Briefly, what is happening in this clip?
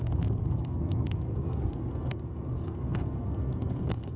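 Car interior noise while driving: a steady low rumble of road and engine. Many short clicks and knocks sit on top of it.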